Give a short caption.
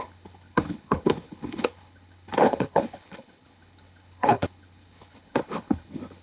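Hands handling Blu-ray cases and their packaging: scattered clicks, taps and rustling.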